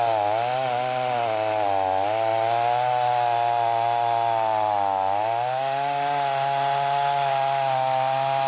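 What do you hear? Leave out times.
Ryobi RY3716 37cc two-stroke gas chainsaw revving up and cutting through a log at full throttle, its pitch dipping several times under load in the wood.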